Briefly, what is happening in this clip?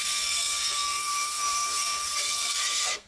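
Power tools working the car's front-end metal: a long hissing stretch of cutting.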